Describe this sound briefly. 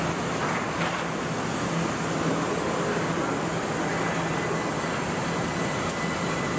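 Steady industrial din of a car body shop: a constant hiss of machinery and ventilation over a low hum.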